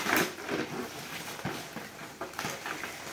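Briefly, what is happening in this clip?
Plastic wrapping crinkling and a cardboard trading-card box being handled as it is unwrapped and opened.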